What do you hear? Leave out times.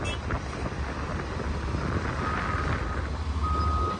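Heavy diesel truck running and reversing.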